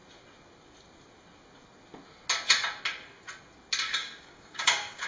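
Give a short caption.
Metal parts of a PIAB piFLOW vacuum conveyor clinking and clanking as it is unfastened by hand. The knocks and clicks are irregular and ring briefly.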